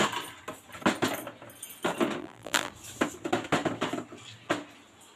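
Plastic bottles and kitchen containers knocking and clattering as they are handled and set into a plastic tub. A quick series of sharp knocks that tails off near the end.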